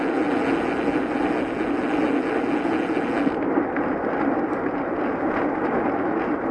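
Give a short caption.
Steady rush of wind and tyre noise from a bicycle ride picked up by a camera mounted on the bike.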